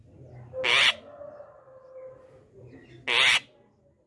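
Javan myna giving two loud, harsh calls, each under half a second: one about a second in, the other about three and a half seconds in.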